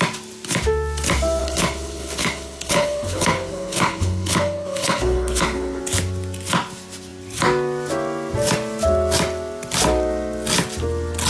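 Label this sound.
knife chopping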